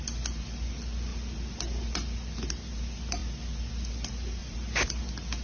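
Steel lock pick and tension wrench clicking inside a standard-pinned padlock's keyway as the pins are worked and the pick meets the warding: about a dozen short, sharp clicks at irregular intervals, several close together near the end.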